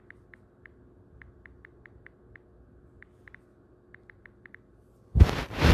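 Key-press clicks from a smartphone's on-screen keyboard as text is typed, short ticks coming several half a second in uneven runs. Near the end there is a loud, short burst of noise in two parts.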